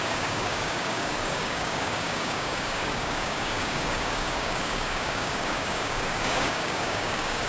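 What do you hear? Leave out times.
Water pouring over a stepped concrete dam spillway: a steady, even rush of falling water.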